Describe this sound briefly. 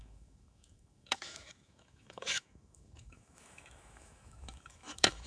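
Metal skimmer scraping cooked rice out of a steel pot and tipping it onto a metal tray: a few separate scrapes and clinks.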